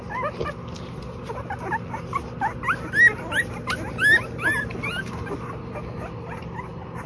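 A litter of twelve-day-old Rottweiler puppies squeaking and whimpering: many short, high, rising squeals, thickest in the middle and thinning out after about five seconds. These are hungry puppies calling to nurse.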